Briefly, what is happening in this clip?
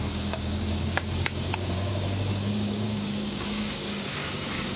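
Food sizzling on a hot iron griddle, with a low hum of traffic that swells and fades and a few brief clinks.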